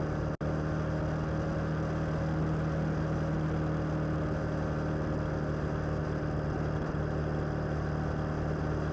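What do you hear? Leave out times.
Motorcycle engine running at a steady cruising speed during a ride, its pitch holding nearly constant.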